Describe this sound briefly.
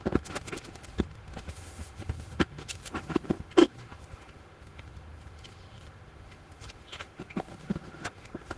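Handling noise: a scattered run of clicks, taps and knocks as cardboard phone boxes and a smartphone are picked up and set down on a table.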